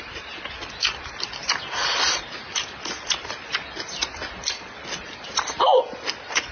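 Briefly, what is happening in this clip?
Close-up eating sounds: chewing and slurping of stir-fried greens, with a scatter of sharp clicks from chopsticks and mouth.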